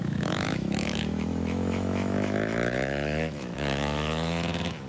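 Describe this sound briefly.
Sport ATV engines revving hard and accelerating, the pitch climbing in repeated sweeps.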